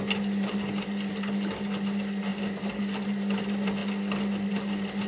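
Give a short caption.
Washing machine running: a steady motor hum with faint ticking.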